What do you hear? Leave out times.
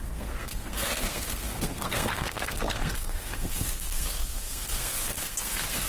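Skewered beef liver and sheep's tail fat sizzling and crackling on a grill, with a steady hiss full of small pops.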